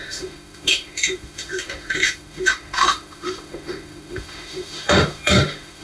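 Light taps, clicks and rustles of baking ingredients and containers being handled on a table, with two louder sharp knocks in quick succession about four and a half seconds in. A faint, regular ticking sounds underneath throughout.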